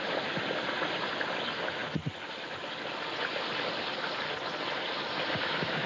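A large aluminium stockpot of water at a rolling boil, a steady bubbling rush, as sausages slide in from a plate. A brief low thump about two seconds in.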